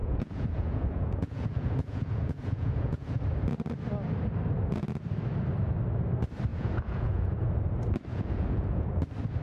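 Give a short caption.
Daytime aerial firework shells bursting in a dense, continuous barrage.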